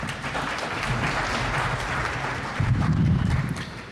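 Audience applauding, fading out near the end, with a burst of low thudding about three seconds in.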